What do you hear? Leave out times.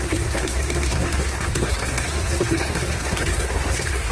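Steady trickling and splashing of running water from a backyard koi pond's small waterfall and bubbling fountain.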